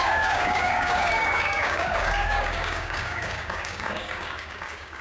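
Audience applauding, with a few voices in the crowd, fading out steadily until it cuts off shortly before the end.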